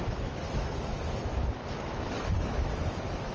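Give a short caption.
Wind buffeting the camera's microphone in uneven low gusts, over a fainter steady outdoor hiss.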